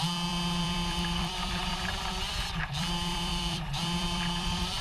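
The 26cc two-stroke petrol engine of a Losi 5ive-T RC truck, heard close up, revs up sharply at the start and is held at high revs. It drops briefly a few times as the throttle is eased.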